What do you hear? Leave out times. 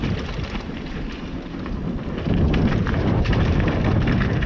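Mountain bike descending a dirt downhill trail at speed: wind buffeting the camera's microphone, with the tyres rolling over dirt and the bike rattling and knocking over bumps.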